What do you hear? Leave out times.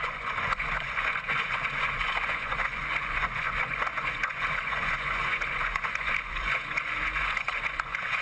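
Laser dinghy's bow driving through choppy water, with a steady hiss of rushing water and spray splashing over the deck. Wind buffets the microphone.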